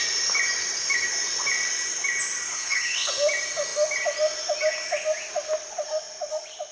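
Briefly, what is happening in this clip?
Chorus of birds and insects.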